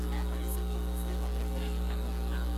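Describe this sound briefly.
Loud, steady electrical mains hum with a ladder of higher buzzing overtones, unchanging throughout. A voice talks faintly underneath.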